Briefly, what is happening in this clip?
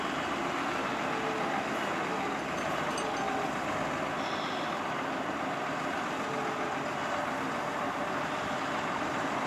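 Dodge 5500 bucket truck's engine running steadily, heard across the lot.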